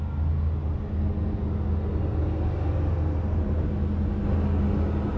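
Steady low hum inside a Skyliner gondola cabin riding along its cable, with fainter steady tones above it.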